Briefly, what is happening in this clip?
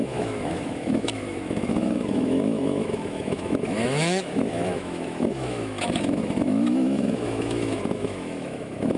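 Dirt bike engine heard from on the bike, revving up and dropping back over and over as the rider works the throttle and gears along a rough trail, with a few sharp knocks and scrapes.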